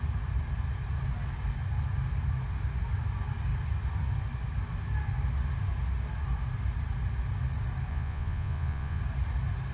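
Steady rush and deep rumble of an artificial surf wave, the pumped sheet of water pouring over the ride surface close to the microphone.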